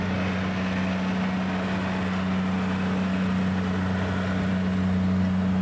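Diesel farm tractor engine idling with a steady low drone that holds an even pitch throughout, growing slightly louder near the end.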